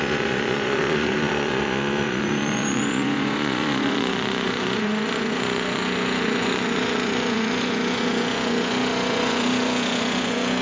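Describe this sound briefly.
Chevrolet Silverado's turbocharged Duramax diesel V8 running hard under load as it pulls a weight-transfer sled.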